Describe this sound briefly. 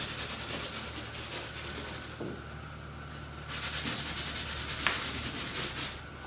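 Paint being rubbed and scrubbed onto a stretched canvas.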